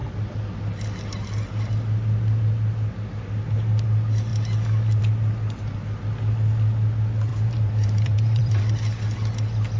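Steady low hum of a motor running on a fishing boat, with scattered clusters of light ticks over it.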